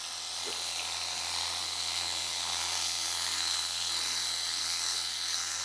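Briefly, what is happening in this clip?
Worx Hydroshot Nitro 56-bar cordless pressure washer running continuously. Its motor-driven pump hums steadily under the hiss of the water jet spraying onto the car's bodywork.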